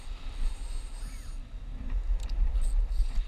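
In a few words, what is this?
wind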